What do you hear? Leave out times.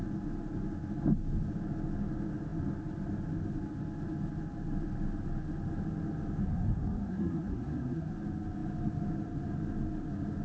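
Car engine and road rumble heard from inside the moving car, steady and low.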